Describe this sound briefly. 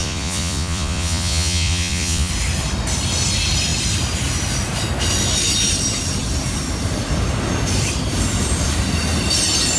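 Intermodal double-stack well cars rolling past on curved track.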